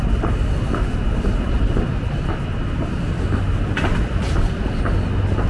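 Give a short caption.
Steady low rumble of city street traffic, with scattered light clicks and knocks through it.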